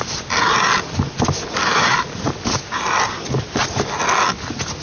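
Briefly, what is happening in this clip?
Hand wood auger biting into a log slice.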